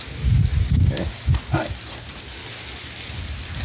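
A few clicks and knocks of stiff wooden basket stakes being bent and worked into the rim of a woven basket, mostly in the first two seconds, over a low rumble.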